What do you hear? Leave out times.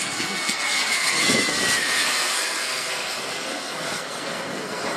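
Small turbine engine of a radio-controlled model jet in flight.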